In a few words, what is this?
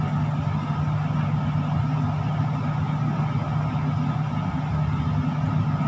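machine hum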